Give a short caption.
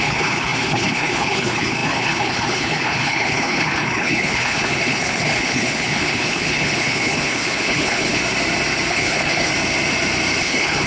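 Rockwell Model 20 drill press running on its three-phase electric motor: it switches on at the outset and runs with a steady mechanical whine.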